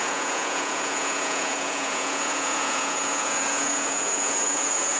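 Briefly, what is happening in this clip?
The Burgh Island sea tractor running steadily as it drives through shallow sea water: a constant mechanical drone with a steady high-pitched whine.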